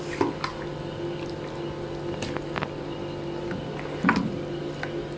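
A spoon scooping thick, moist vegetable-and-fish chorchori out of a metal pot into a plastic box: soft squishing with a few light clicks of the spoon, over a steady low hum.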